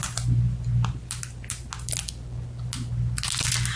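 Plastic-and-card bookmark packaging crinkling as it is handled, in faint scattered crackles with a denser run of them near the end.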